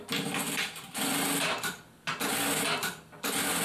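Siruba DL7200 industrial needle feed lockstitch sewing machine sewing in about four short bursts, stopping and starting again between them.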